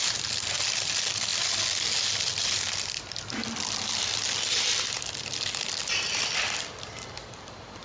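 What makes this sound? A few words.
plastic bag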